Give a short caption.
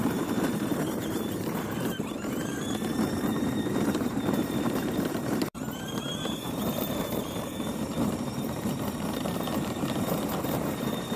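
Kid Trax 12-volt ride-on toy zero-turn mower driving, its electric drive motors whining over the steady rumble of its plastic wheels on asphalt. The whine rises and levels off several times as the mower speeds up and turns.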